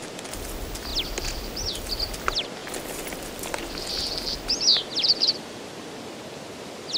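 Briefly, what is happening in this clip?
Small birds chirping.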